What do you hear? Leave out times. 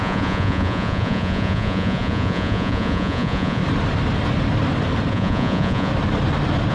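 Fire engine's diesel engine running, getting louder and revving up as the truck passes close and pulls away.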